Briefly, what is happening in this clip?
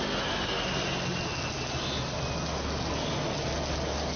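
Climbing perch (betok) fish sizzling in a hot non-stick pan over a high gas flame, glazed with sweet soy sauce.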